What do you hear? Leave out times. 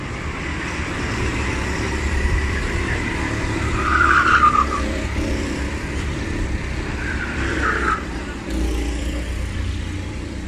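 Go-kart engines running around a track, heard from a distance.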